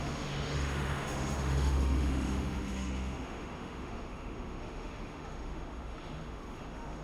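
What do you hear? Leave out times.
Street traffic: a heavy vehicle's engine rumbles low and loud as it passes.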